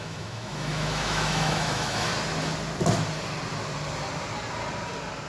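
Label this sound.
pliers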